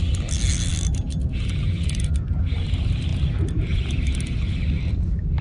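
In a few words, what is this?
fishing reel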